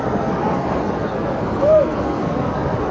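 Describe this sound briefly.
Steady rush of flowing stream water.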